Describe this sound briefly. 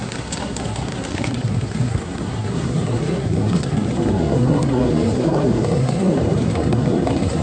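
Motorcycle engine running while riding, with wind buffeting the microphone.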